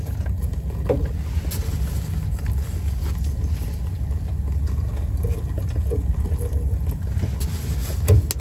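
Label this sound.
wood stove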